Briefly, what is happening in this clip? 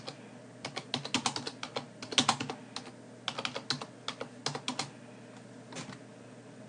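Typing on a computer keyboard.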